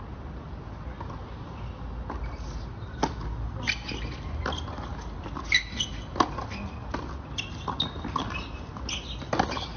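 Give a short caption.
Tennis ball being struck by rackets and bouncing on a hard court during a rally.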